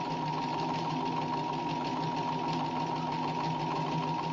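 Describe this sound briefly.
Domestic sewing machine stitching free-motion embroidery, running steadily without a break: a constant motor hum with a steady high tone under fast, even needle strokes.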